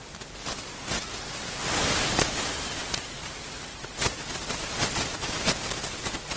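Steady static-like hiss broken by irregular crackles and sharp clicks, with a louder swell of hiss about one and a half seconds in.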